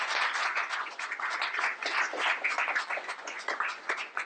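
A small audience applauding: many hands clapping in a dense patter.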